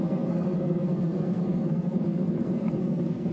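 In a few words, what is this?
airplane engine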